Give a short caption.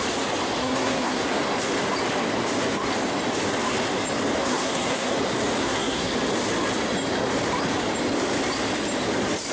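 A double-stack intermodal freight train's well cars rolling past close by at speed: a steady, loud rumble of steel wheels on rail with repeated clacks from the trucks.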